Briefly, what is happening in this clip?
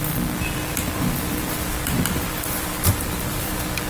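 Computer mouse clicking: about ten sharp, irregular clicks, over a steady low hum of room noise.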